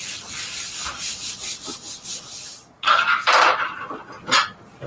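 Hands rubbing and patting a paper sheet flat onto a sticky cutting mat: a soft papery rubbing, with a few louder brushes about three seconds in.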